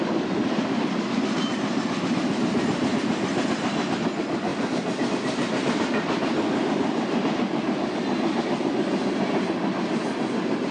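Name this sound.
freight train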